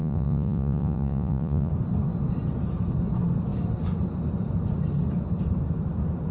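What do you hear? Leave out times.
Seattle streetcar running between stops, heard from inside the car: a steady low rumble of wheels on rail with a constant thin high whine and an occasional sharp click.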